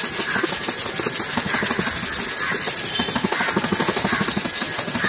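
Hand wet-sanding of a painted plastic car bumper with an abrasive sanding sponge: quick, steady back-and-forth rubbing strokes with a gritty hiss, scuffing the old paint before a repaint.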